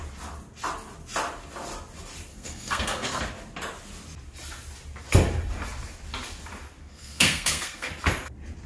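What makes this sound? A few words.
power tool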